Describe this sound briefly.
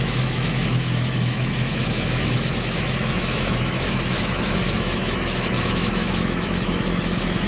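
2020 Honda CB1000R's inline-four engine idling steadily through an aftermarket Akrapovič-style stainless slip-on muffler with a carbon tip.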